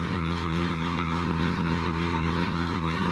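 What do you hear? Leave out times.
KTM Duke's single-cylinder engine held at high revs during a rear-wheel burnout, with the rear tyre spinning on the tarmac.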